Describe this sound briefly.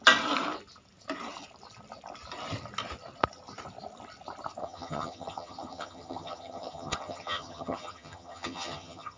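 A metal spoon stirring a thin sauce in a metal pan on the stove: liquid sloshing and bubbling, with scrapes and clinks of the spoon against the pan.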